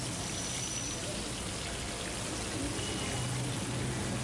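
Battered mushroom pakodis deep-frying in a kadai of hot oil: a steady sizzle, with a low hum underneath.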